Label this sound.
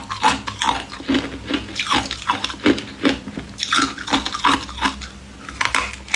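ice chewing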